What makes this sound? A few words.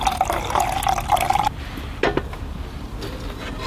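pouring water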